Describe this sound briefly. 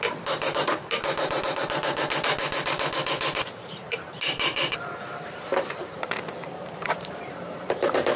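Hammer driving steel nails into wooden boards: runs of rapid, evenly spaced blows, with short pauses between the runs.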